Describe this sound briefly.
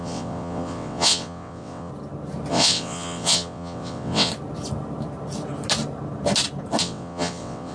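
Kitchen knife chopping broccoli on a wooden cutting board.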